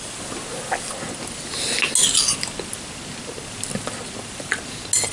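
Metal spoon clinking and scraping against a ceramic bowl of chicken and dumplings, with a cluster of sharp clinks about two seconds in and another near the end.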